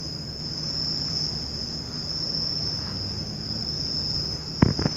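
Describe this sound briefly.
A steady, high-pitched chorus of night insects, trilling with a fine pulse, with a few scattered faint clicks.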